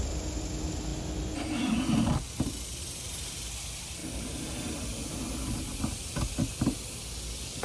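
Bronze beading plane being pushed along a wooden post, cutting a groove: hissing strokes of the blade through the wood, the loudest about one and a half seconds in, with a few short sharp knocks of wood and tool later on.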